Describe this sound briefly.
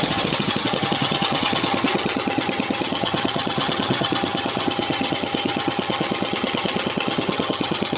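1979 Briggs & Stratton 5 hp single-cylinder flathead engine running.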